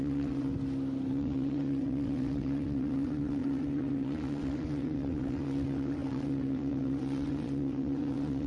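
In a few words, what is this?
boat engine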